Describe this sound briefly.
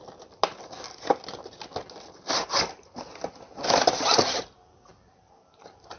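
Cardboard toy box being opened by hand, with tearing, scraping and sharp clicks of the packaging at irregular moments.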